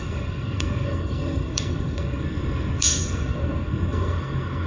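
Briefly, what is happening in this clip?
Plastic wrap around an instant noodle block and foil seasoning sachets crinkling as they are handled.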